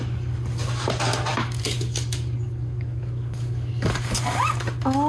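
Light rustles and taps of a stiff paper shopping bag and its ribbon being handled, over a steady low hum. About four and a half seconds in a voice slides upward, then from about five seconds hums a held note.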